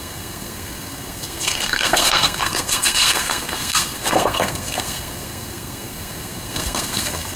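Paper pages of an instruction manual being turned, rustling and crinkling with sharp crackles for a few seconds, then a second, lighter bout of page rustling near the end.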